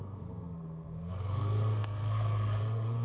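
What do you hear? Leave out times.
The exhaust of a 2014 Aston Martin V12 Vantage S's 5.9-litre V12, tuned with VelocityAP's Power Pack, heard from the back of the moving car.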